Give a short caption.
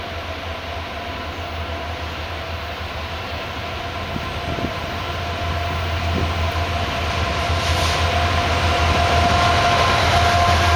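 Diesel locomotives led by a GE AC44CW, with two EMD SD40s behind, approaching at the head of a loaded autorack freight train.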